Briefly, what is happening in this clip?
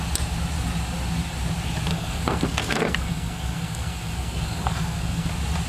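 Steady low machinery drone.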